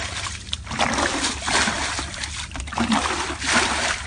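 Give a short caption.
Wet feathers being plucked from a scalded chicken in a metal basin of water.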